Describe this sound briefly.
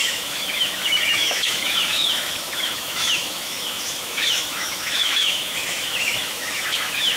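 Small birds chirping and chattering in dense, rapid runs of short high calls, over a faint steady background hiss.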